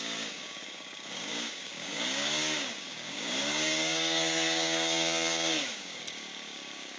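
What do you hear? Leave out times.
Small internal-combustion engine of an RC model airplane running and being throttled.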